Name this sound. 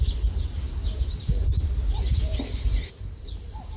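bird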